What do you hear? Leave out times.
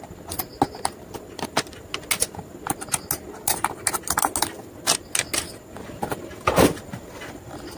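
Hands handling a wallpaper-covered cardboard box.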